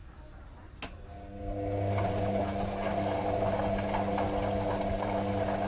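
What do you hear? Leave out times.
Washing machine.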